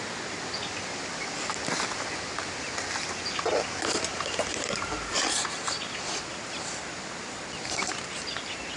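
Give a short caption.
Young chickens peeping softly in short high chirps.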